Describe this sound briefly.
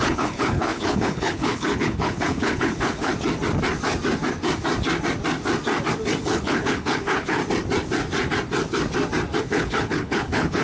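South African Railways Class 15F 4-8-2 steam locomotive working hard on a climb.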